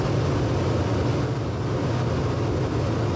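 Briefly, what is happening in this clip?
Loud, steady rushing test noise filling an acoustic lab's reverberation chamber during a sound transmission (STC) test of a wall.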